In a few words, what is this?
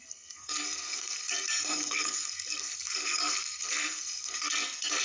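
frying food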